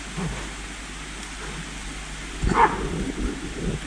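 Hunting dog barking in the forest: one short, louder bark about two-thirds of the way in, with fainter barks before and after it.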